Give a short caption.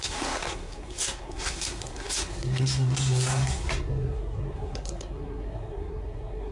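Footsteps on a hard floor and the rustle of a potato sack being lifted and carried, as short irregular knocks and scuffs over a steady low hum.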